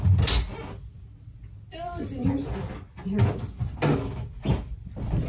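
Rummaging through storage: several sharp knocks and clatters as objects are moved and handled while a tin is searched for, with a quiet gap in between.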